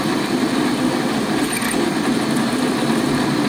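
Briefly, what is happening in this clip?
Metal lathe running with a steady machine hum while a twist drill in the tailstock chuck cuts into the spinning metal workpiece.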